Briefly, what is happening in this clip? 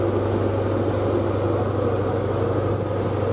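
Class 43 HST power car's MTU diesel engine running under power as the train pulls away, a loud, steady low drone.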